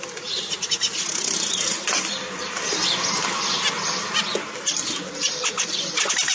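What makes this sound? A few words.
zebra finch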